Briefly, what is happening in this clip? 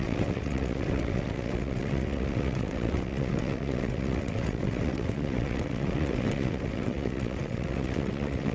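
Kawasaki KLR motorcycle's single-cylinder engine running steadily at cruising speed, mixed with wind rushing over the microphone and the noise of tyres on a wet road.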